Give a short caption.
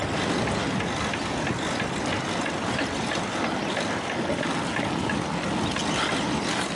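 Bicycle riding sounds picked up by a phone carried on the bike.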